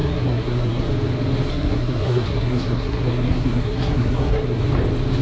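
Steady low hum and rumble of the meeting room's background noise, with a few faint soft ticks.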